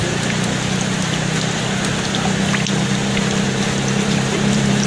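Heavy rain falling onto puddles and a shallow sheet of running water over wet gravel, with scattered sharp drop hits, one louder about two and a half seconds in. A steady low hum runs underneath.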